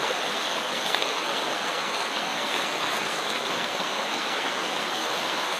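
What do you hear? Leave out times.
Steady rushing of a shallow river running over rocks.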